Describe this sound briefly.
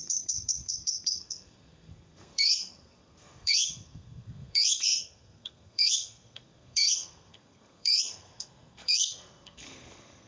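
Lovebird calling.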